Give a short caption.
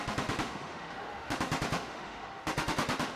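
Automatic gunfire.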